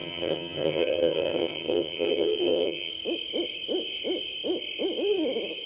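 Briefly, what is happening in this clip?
Ambient passage of an atmospheric black metal recording. Many short wavering calls rise and fall in pitch over steady held high tones.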